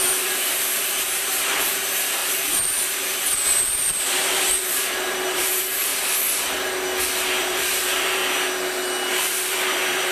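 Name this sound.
vacuum cleaner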